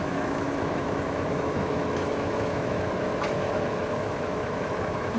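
Street traffic ambience with a vehicle engine running steadily, giving a constant hum, and a faint click about three seconds in.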